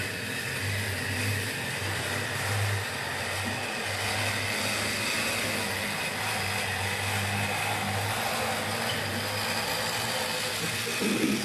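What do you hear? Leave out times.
Model trains running on a layout: a steady electric-motor whir with the rolling noise of wheels on the track.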